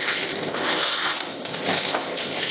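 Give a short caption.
A large kitchen knife scraping a hardened salt crust off roasted pork belly skin: repeated rasping scrapes with crunchy cracking as the crust breaks away. A steady low hum runs underneath.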